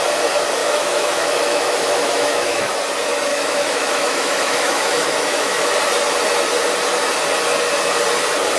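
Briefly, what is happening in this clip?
Handheld hair dryer running steadily, blowing air onto hair wound on a round brush, with an even rush and a faint steady hum.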